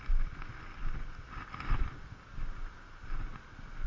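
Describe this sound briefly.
Footsteps crunching on gravel at an uneven walking pace, with wind buffeting the microphone.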